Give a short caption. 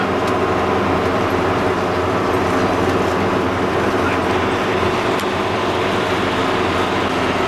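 Steady engine drone and road noise of a vehicle heard from inside the cabin while driving at an even pace.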